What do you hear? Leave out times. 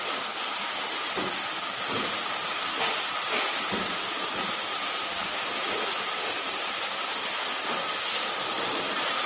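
A vacuum cleaner running steadily as its floor nozzle is pushed over a wooden floor: a constant high whine over a loud hiss.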